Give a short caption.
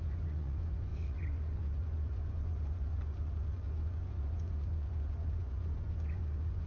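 Steady low hum without a break, with a few faint short high chirps scattered through it.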